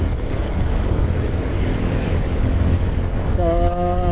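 Steady low wind rumble on a helmet-clipped microphone while riding a Honda scooter, with the scooter's engine and road noise underneath. A short held tone sounds near the end.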